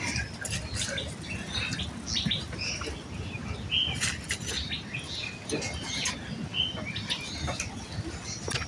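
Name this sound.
bird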